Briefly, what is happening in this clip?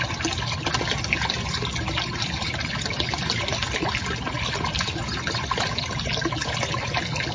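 Steady trickling and splashing of water from a pump outlet bubbling at the surface of a small fish pond.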